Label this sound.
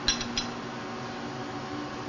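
wrench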